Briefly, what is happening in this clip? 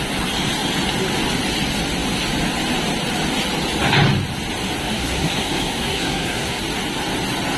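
Steady hiss of water spraying from a hose onto a tractor.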